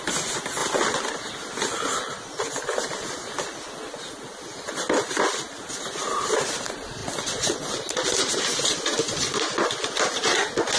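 Small cardboard retail box handled by hand on a worktop: rustling, scraping and light tapping of the cardboard, with two sharp knocks about five seconds in and busier, louder handling near the end.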